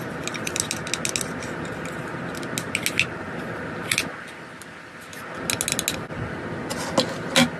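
Small hard-plastic clicks and taps from handling a toy plastic thermometer, coming in several short quick clusters, with a single louder knock near the end as a toy piece is set down on the table.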